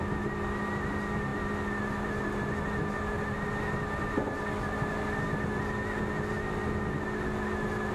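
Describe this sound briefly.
Meitetsu 6800 series electric train running, heard from inside motor car Mo 6923: traction motor and gear whine with a steady rumble.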